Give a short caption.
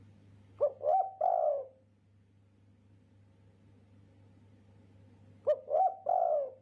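Spotted dove cooing: four short phrases of a few coos each.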